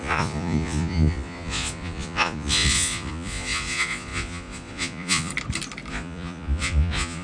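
Dry cat kibble shaken out of a plastic bottle, the pellets rattling inside it and clattering onto a hard desktop in a string of small clicks, in two busy runs with a lull between.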